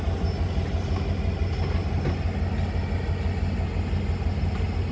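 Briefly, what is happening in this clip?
Hyundai Smart 210 crawler excavator's diesel engine running steadily under load while it digs and loads a dump truck.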